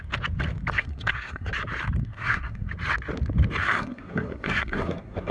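Handling noise: the phone rubbing and scraping against cloth shorts in a string of irregular scratches and clicks, with steps crunching on gravel.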